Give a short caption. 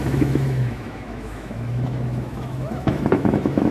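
Fireworks going off.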